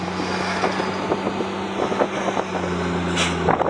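Armoured military vehicle's engine running as it drives, a steady low hum with scattered rattles and knocks. A brief hiss comes near the end, and the engine note changes just after it.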